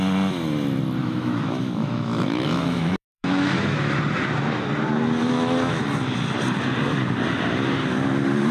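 Off-road racing dirt bike engines revving up and down as they accelerate and shift. The sound cuts out completely for a split second about three seconds in.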